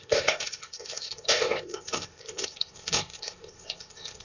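Cooking oil heating in a nonstick frying pan, giving scattered small pops and ticks with a few louder crackles, as traces of moisture spit in the warming oil.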